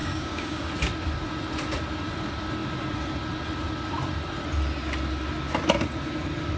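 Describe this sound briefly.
A steady low mechanical hum, like a fan or motor running.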